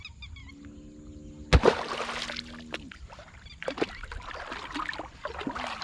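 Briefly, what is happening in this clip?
Feet wading and splashing through shallow floodwater.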